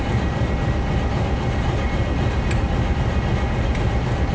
Blenheim Road, Christchurch, New Zealand - Diesel train engine in NZ Railways workshop
Climbed on the wall next to The Warehouse's carpark to record the engine using a Zoom H4n